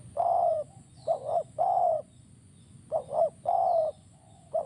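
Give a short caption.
Spotted dove cooing close up.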